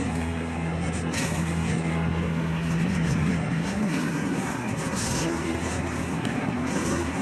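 A steady low hum with several even overtones under a hiss, unchanging throughout, with a few faint clicks.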